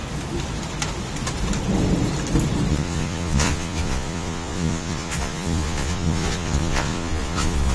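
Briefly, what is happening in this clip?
Heavy rain shower.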